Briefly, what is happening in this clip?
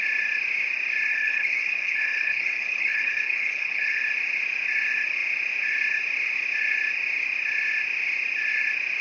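Crickets and frogs calling: a steady, unbroken high trill.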